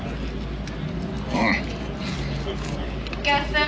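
A man's voice, first a short murmur about one and a half seconds in, then a drawn-out sung note starting near the end, over a low steady rumble of outdoor background noise.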